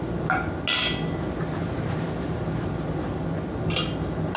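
Metal fork clinking against a dinner plate: a few short sharp clinks, the loudest about a second in, two more near the end.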